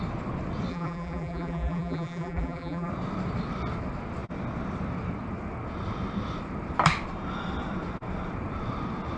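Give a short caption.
Vehicle noise.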